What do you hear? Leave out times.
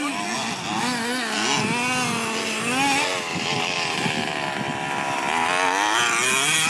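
Small two-stroke engines of radio-controlled buggies and a monster truck revving up and down.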